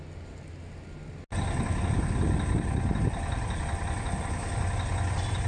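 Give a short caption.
KTM Class 26 diesel locomotive approaching.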